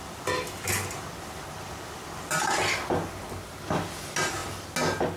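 Slotted metal spatula scraping and clanking against a stainless steel pot, stirring green beans through a thick tomato masala, in several irregular strokes that begin a little under half a second in.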